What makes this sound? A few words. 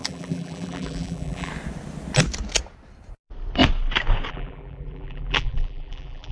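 shotgun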